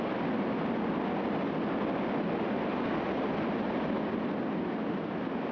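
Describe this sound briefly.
Building-implosion demolition charges going off.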